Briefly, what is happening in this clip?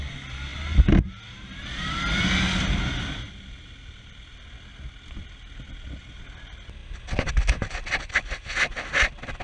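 Motorcycle running, heard through heavy wind noise on a helmet-mounted camera, with a few brief voices and two sharp knocks. Part way through it rises briefly in pitch as if revving.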